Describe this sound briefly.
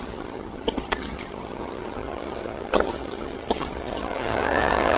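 Tennis rally on a clay court.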